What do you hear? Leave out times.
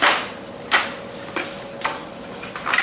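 Clicks and light knocks of a folding camp table's metal frame and plastic joints being pressed into its aluminium carry case: four separate knocks.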